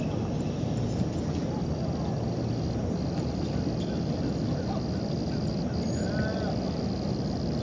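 A steady high-pitched insect trill that breaks off briefly a few times, sparse short bird chirps, and a short bird call about six and a half seconds in, over a low rumble.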